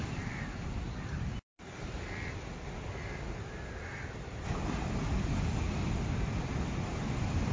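Wind buffeting the microphone with surf behind it, growing stronger about four and a half seconds in, while a bird calls harshly four or five times in the first half. The sound cuts out for a moment about one and a half seconds in.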